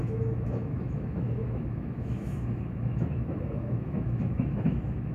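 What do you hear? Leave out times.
Running noise inside a Kintetsu 22600 series 'Ace' limited express car: a steady low rumble of wheels on rail, with scattered clicks and knocks from the wheels passing over rail joints.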